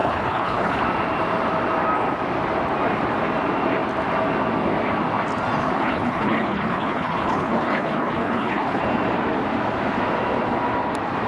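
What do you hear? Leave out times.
Boeing 737 MAX jet's CFM LEAP-1B turbofans at takeoff power as the airliner climbs out: a loud, steady jet roar with faint high fan tones running through it.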